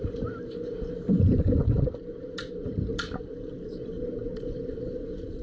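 Underwater sound in a swimming pool: a steady low hum under gurgling scuba divers' exhaled bubbles, with a loud rush of bubbles about one and a half seconds in and sharp clicks twice around two and a half seconds in.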